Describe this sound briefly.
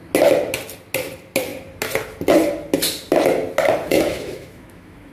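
Metal serving spoon clinking and tapping against crockery while salad is spooned and arranged, in two runs of quick, ringing knocks with a pause between.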